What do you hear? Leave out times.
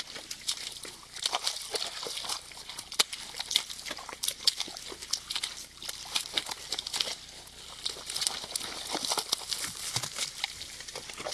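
Red deer moving through a muddy wallow.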